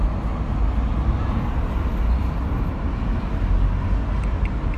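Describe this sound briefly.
Steady road traffic noise with a heavy low rumble, as vehicles, among them a red double-decker bus, drive past on a busy multi-lane road.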